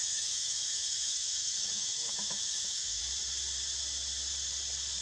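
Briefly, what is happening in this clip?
Insect chorus droning steadily, a continuous high-pitched hiss that does not change.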